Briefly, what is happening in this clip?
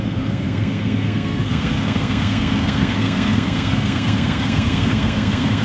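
A Case IH 8120 Axial-Flow combine harvester runs steadily while cutting and threshing rye, a constant engine drone under the noise of the machinery and crop.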